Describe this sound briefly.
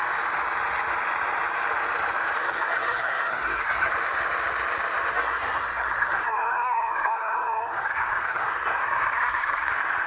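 Model train running along its track, heard from on board: a steady clattering rumble.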